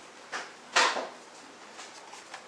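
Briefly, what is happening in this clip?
Kitchen noise: a string of sharp knocks and clunks of household clatter.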